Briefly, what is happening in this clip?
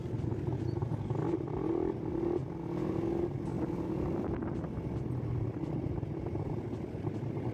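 Motorcycle engine running steadily while riding in traffic, heard from on the bike. Its pitch rises and falls slightly a few times as it speeds up and eases off.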